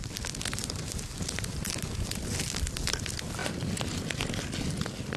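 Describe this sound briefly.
Wood fire crackling, with irregular sharp snaps and pops.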